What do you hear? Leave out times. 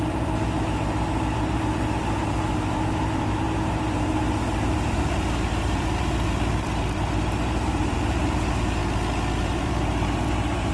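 NH Dabung 85 hp diesel tractor engine running steadily, driving a wheat thresher through its PTO, the engine and thresher heard together as one loud, continuous drone.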